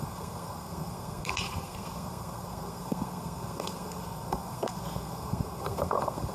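Wind buffeting an outdoor microphone, with three sharp knocks: one about one and a half seconds in, then two close together near four and five seconds.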